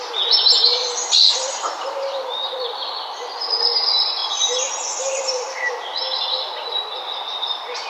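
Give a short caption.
A chorus of small birds chirping and trilling over a steady background hiss, with a couple of louder chirps standing out.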